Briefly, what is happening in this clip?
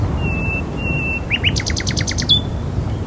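Steady low wind noise, with small birds chirping over it.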